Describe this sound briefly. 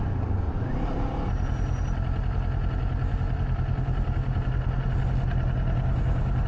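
Kawasaki Z400 parallel-twin engine.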